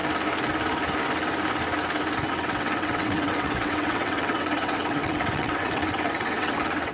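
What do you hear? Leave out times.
Milling machine running steadily, its spindle drilling a hole into a black POM (acetal) plastic disc with a drill bit, a constant machine hum with steady whining tones.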